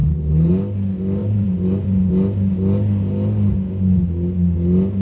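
Toyota Cynos EL44's 5E-FHE four-cylinder engine running under throttle, heard from inside the cabin: a steady drone with a higher note that wavers up and down about twice a second, as the car bogs down in snow.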